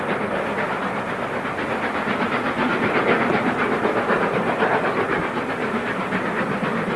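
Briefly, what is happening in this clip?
Steam locomotive hauling a train of coaches past.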